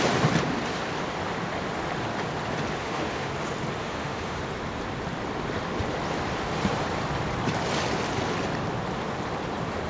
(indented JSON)
{
  "title": "蘭嶼鄉, Taiwan - sound of the waves",
  "date": "2014-10-29 08:06:00",
  "description": "sound of the waves\nZoom H2n MS +XY",
  "latitude": "22.07",
  "longitude": "121.51",
  "altitude": "17",
  "timezone": "Asia/Taipei"
}